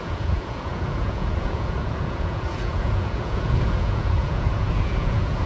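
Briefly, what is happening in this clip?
Strong gusty storm wind: a low, uneven rumble of wind buffeting the microphone over a steady rushing hiss.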